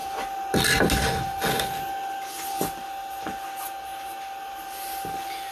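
Handling noise as a brass Z-probe touch plate and its wire are set down on the wooden spoilboard: a burst of knocks and rustling about half a second in, then a few light clicks, over a faint steady high hum.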